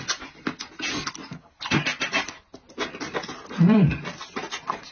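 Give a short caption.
Close-up eating sounds of bone-in roast sheep-head meat dipped in chili sauce: steady wet chewing, lip-smacking and gnawing, with quick clicks throughout and heavy breathing.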